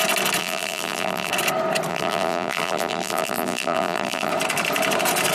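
Milwaukee ratcheting screwdriver clicking in quick runs as screws are driven into wall plugs, with one sharper click about three and a half seconds in.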